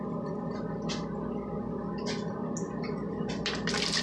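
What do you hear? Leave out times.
A person drinking from aluminium cans: a few short bursts of sipping, swallowing and can-handling noise, over a steady low hum.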